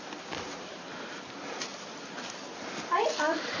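A few soft, scattered crunches and clicks of footsteps on gravel and dry leaf litter over a quiet background. A person starts speaking about three seconds in.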